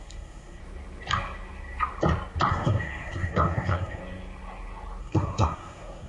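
Computer keyboard keys being typed: a run of irregular clicks, a pause, then a couple more keystrokes.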